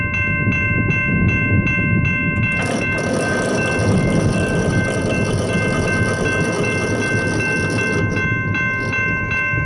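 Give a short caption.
Railroad crossing warning bell ringing in a rapid, steady pulse as the crossing signals activate for an approaching train.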